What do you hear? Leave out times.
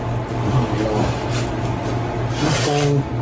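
Light crinkling and clicking of a clear plastic wrapper being handled, over a steady low electrical hum.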